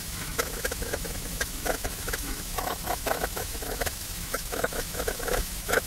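Pilot Falcon fountain pen's soft fine 14k gold nib scratching faintly across lined notebook paper in short, irregular strokes as cursive is written.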